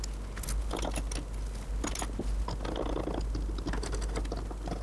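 Scattered light clicks and taps of small screws and washers being handled and fitted to fasten the frog of a Stanley Bailey No. 5 hand plane.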